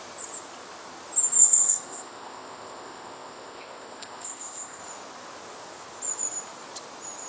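Insect chirping in short, high-pitched trills, five times, the longest and loudest about a second in, over a steady hiss.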